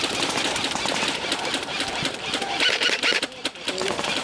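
Airsoft guns firing: a steady run of sharp clicking shots, several a second, then a few louder shots about three seconds in and again near the end.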